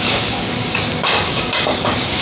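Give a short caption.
Farrier's metal tools knocking and clinking against a horse's hoof and shoe as the shoe is fitted: a few sharp metal taps.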